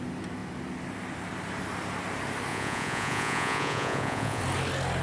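Diesel engines of heavy trucks and a bus running steadily as they climb a long hill. A vehicle passes close by about three seconds in, its tyre noise swelling and fading, and a deeper engine drone grows near the end.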